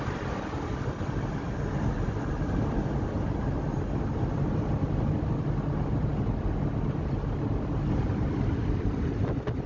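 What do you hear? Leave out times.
Engine and road noise heard inside a moving vehicle's cabin, with wind noise on the microphone.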